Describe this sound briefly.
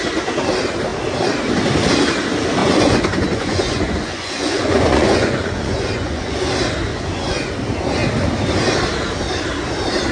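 Double-stack intermodal freight cars rolling past at speed: a steady rumble with an even, rhythmic clatter of wheels over the rail joints.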